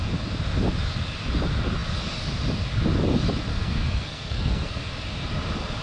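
A helicopter running at a distance, heard as a steady engine and rotor noise, with irregular low rumbling from wind on the microphone.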